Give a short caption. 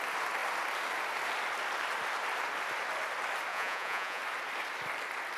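Audience applauding.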